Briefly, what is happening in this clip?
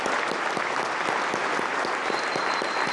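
Large audience applauding steadily: sustained clapping from a big crowd in a hall, a minute of applause given in homage.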